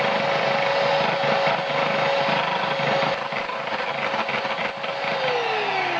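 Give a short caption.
Electric hand mixer whipping heavy cream in a glass bowl, its motor running at a steady whine with the beaters whirring through the cream.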